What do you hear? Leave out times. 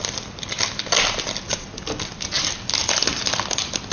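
Trading card packets being handled and torn open.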